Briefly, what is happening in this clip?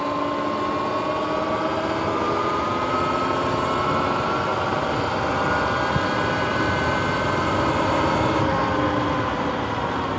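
Sur-Ron X electric dirt bike's motor and primary belt drive whining while riding, the pitch slowly rising and falling with speed.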